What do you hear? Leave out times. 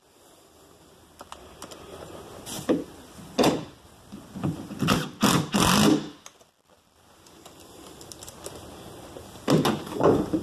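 Cordless Makita impact driver driving door-hinge screws in about five short bursts of rapid hammering clicks, with pauses between. The screws are going into repaired, formerly stripped holes and are tightening.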